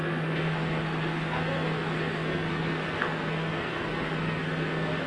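Steady hum of a passenger ship's onboard machinery: one low, unchanging drone over an even wash of noise.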